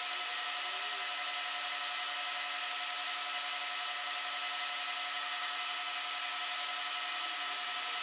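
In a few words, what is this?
milling machine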